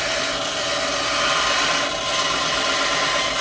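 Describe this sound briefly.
Band saw blade cutting through a short piece of white PVC drain pipe, shaving a little off it, a loud cutting noise over the saw motor's steady hum.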